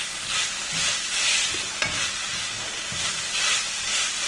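Chicken mince frying in oil in a non-stick pan, sizzling as a wooden spatula stirs and scrapes it around in regular strokes, with one sharp tap about two seconds in.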